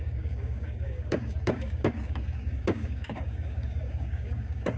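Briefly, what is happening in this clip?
Claw hammer striking and breaking through a boat's floor panel.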